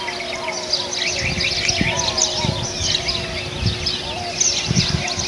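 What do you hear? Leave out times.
Dawn chorus of many birds chirping and calling at once, with a steady low hum underneath and scattered dull thumps.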